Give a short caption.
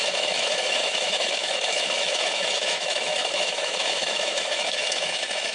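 Conductive-painted styrofoam packing balls rattling fast inside a clear plastic CD spindle cover, flung between its aluminium-taped base and lid by a 20 to 30 kV static charge: a dense, even patter of tiny ticks.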